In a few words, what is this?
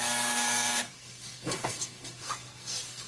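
door buzzer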